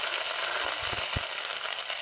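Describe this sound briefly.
Mustard seeds, dals and dried red chillies sizzling and spluttering in hot oil in a stainless steel kadai as a tempering is fried and stirred with a silicone spatula.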